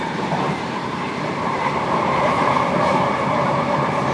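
Brisbane suburban electric train running along the line, a steady rumble and rush with a short click at the start; a mid-pitched hum grows and the sound gets a little louder from about one and a half seconds in.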